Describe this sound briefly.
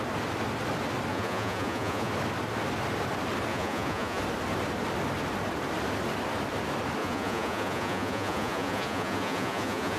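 Whitewater of a river standing wave rushing steadily as the current breaks over the wave feature.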